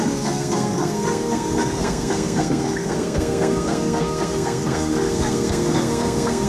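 Steam locomotive hauling the train, its exhaust steam hissing steadily.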